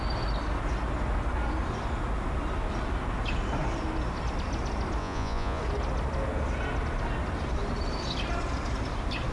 Nautilus, Dnipro, Ukraine - Nautilus - Outdoors [Dnipro]